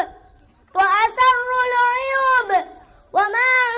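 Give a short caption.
A young boy declaiming an Arabic speech into a microphone in a high, chant-like voice.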